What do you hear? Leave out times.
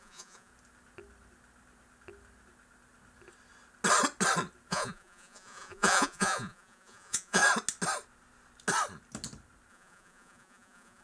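A man coughing hard after inhaling bong smoke.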